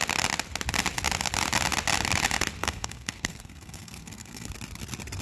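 Ground fountain firework spraying sparks with a dense crackling hiss. It dies down to scattered crackles about two and a half seconds in.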